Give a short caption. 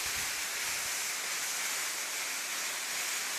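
Afurca waterfall pouring down a cliff: a steady rushing hiss of falling water and spray.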